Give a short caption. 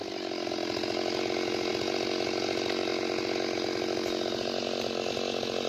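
Two-stroke chainsaw cutting into a tree trunk.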